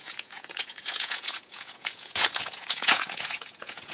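Foil wrapper of a Topps Platinum football card pack being torn open and crinkled by hand, in irregular crackling bursts that grow louder about a second in.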